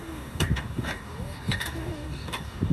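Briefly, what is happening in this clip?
Low rumble of wind buffeting the microphone, with several short, high-pitched vocal calls that rise and fall and a few sharp knocks scattered through.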